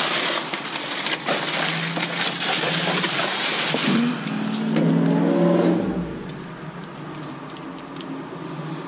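Plastic film and bubble wrap crinkling and rustling as a hand digs through a dumpster of packaging waste, for about the first five seconds. Around five seconds in, a brief low pitched rumble rises over it, then the rustling goes quieter over a steady low hum.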